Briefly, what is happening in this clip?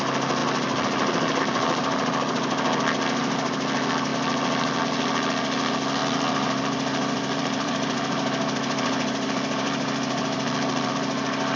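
Robinson R44 helicopter hovering low overhead: steady rotor chop over the drone of its piston engine, holding an even pitch and level.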